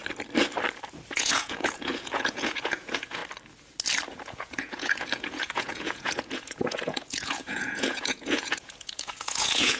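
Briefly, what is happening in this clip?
Crispy battered fried fish bitten and chewed close to the microphone: dense, irregular crackling crunches throughout.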